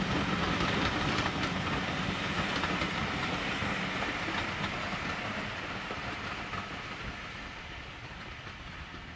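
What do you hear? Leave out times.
A steam-hauled train behind Black 5 4-6-0 locomotive 45379 rumbling past on its way down the grade.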